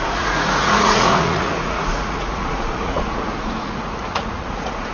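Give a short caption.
Street traffic noise.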